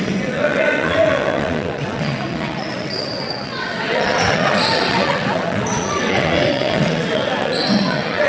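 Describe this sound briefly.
Basketball game in a gym: the ball bouncing on the court and short high sneaker squeaks over spectators' chatter, echoing in the large hall.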